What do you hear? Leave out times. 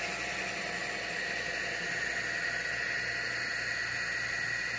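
Model diesel locomotives and freight cars running past on the track.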